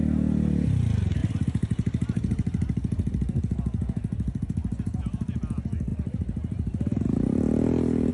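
Scooter engine running close by: revving steadily, dropping after about a second to a low, rapid, even beat, then revving up again near the end before falling back.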